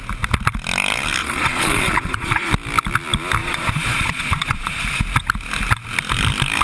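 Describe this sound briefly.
Dirt bike engine revving up and down as the bike is ridden around a motocross track, with heavy wind buffeting the microphone.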